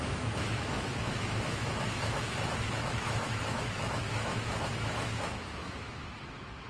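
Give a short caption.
Two coupled Eurostar e320 (Class 374) high-speed trainsets passing through without stopping.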